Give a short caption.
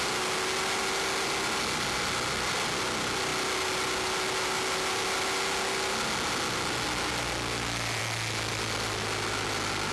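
Royal Enfield Bullet 500 single-cylinder motorcycle engine running on the road, under loud wind and road noise.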